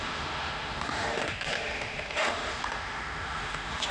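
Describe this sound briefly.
Skateboard wheels rolling on concrete, broken by a series of sharp clacks and knocks of the board against the ground.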